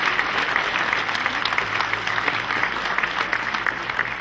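Crowd applauding: many people clapping at once, dying away near the end.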